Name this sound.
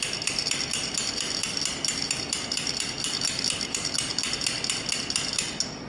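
stirring rod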